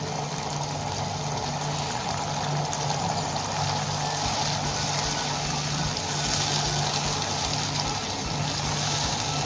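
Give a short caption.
Blended tomato and onion paste sizzling steadily in hot oil in a nonstick pan.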